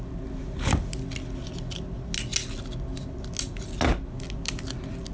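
A handful of short, sharp clicks and taps from cardboard and craft tools being handled on the work surface, the loudest about four seconds in.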